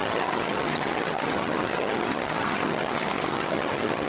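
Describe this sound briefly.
Shallow mountain stream rushing steadily over rocks, a constant even wash of water.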